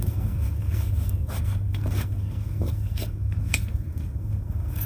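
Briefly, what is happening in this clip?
Wind rumbling on the microphone, a steady low rumble, with scattered light clicks and clinks on top.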